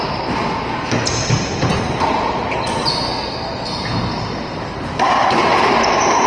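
Racquetball rally: a racquetball struck by racquets and cracking off the court walls several times, each strike ringing in the enclosed hard-walled court. A louder, noisier stretch begins about five seconds in.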